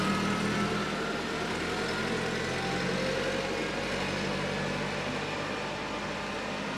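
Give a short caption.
Clark forklift's engine running as it manoeuvres.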